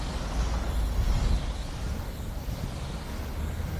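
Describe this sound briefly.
Aerosol spray-paint can hissing as black paint is sprayed onto a wall, with a steady low rumble underneath.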